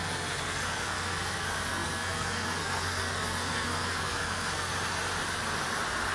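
Steady outdoor background noise: an even hiss over a constant low hum, with no distinct events.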